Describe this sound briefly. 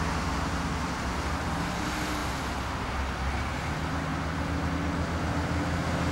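LiuGong 930E crawler excavator working: its diesel engine runs steadily under hydraulic load, the pitch shifting a little from time to time as it digs and swings the bucket.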